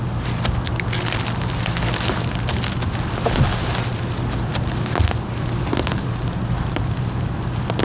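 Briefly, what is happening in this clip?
Dry, dead eggplant stems and leaves crackling and snapping as they are handled and pulled, with scattered clicks and a few footsteps.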